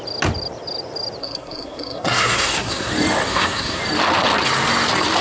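A car door shuts about half a second in. Then a Daewoo Nexia sedan's engine starts and the car drives off on a gravel dirt road, with a louder surge of engine and tyres on gravel a couple of seconds later.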